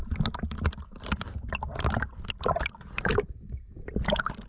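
Water splashing and gurgling close to a waterproof camera as a freediver dives from the surface, heard as a quick, irregular run of splashes.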